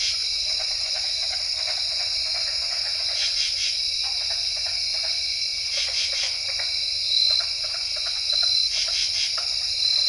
Wharton State Forst, NJ, USA - Bogs of Friendship, Part One
Katydids and carpenter frogs at the abandoned cranberry bogs of Friendship, NJ, located in Wharton State Forest, New Jersey; the heart of the pine barrens. This is an old recording, but I only recently discovered aporee. Microtrack recorder and AT3032 omnidirectionals